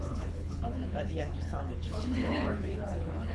Art Gallery on the Atlantic Ocean - Voices
Voices heard during an art event in the gallery of a liner during an Atlantic crossing.. MixPre 3, 2 x Beyer Lavaliers.